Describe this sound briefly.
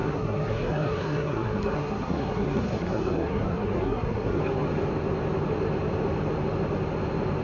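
Route bus driving, its engine running steadily.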